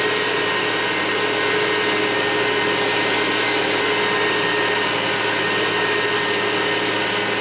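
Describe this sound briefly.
IH 3788 2+2 tractor's six-cylinder diesel engine running steadily under load while pulling a chisel plow, heard from inside the cab. A constant, even drone with a steady hum in it, and no change in engine speed.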